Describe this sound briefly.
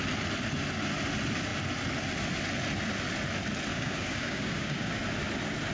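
New Holland CX8080 Elevation combine harvester running steadily while harvesting grain corn.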